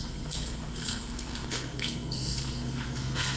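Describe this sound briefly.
Close-up mouth sounds of a person chewing food eaten by hand: irregular wet clicks and smacks.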